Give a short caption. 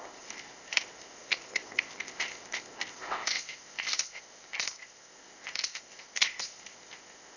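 Screwdriver tightening a terminal screw in a plastic mains plug: a scattered series of small irregular clicks and scrapes as the blade turns in the screw head and the plug body shifts in the hand.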